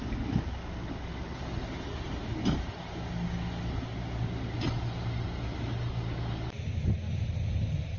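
A boat engine running steadily with a low, even drone, with a few faint knocks. The sound changes abruptly near the end, as the hiss above the drone drops away.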